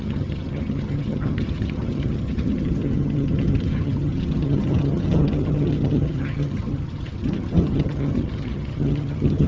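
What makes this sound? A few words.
thunderstorm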